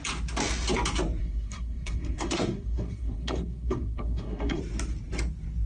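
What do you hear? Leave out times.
Screwdriver backing out the lid screws on the rear of a metal desktop DVR case: faint scattered clicks and scrapes of the screwdriver tip and screws against the metal case.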